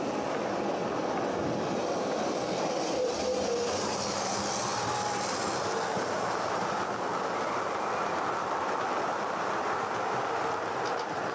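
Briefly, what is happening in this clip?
Model trains running on the layout's track, a steady sound of wheels and mechanism on the rails.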